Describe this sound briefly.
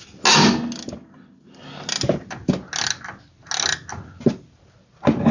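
Hand socket ratchet clicking in short irregular bursts as it backs the top nut off a front shock absorber's stud, the stud held by a combination wrench.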